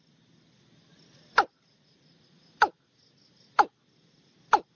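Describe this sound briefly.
Watercock calling.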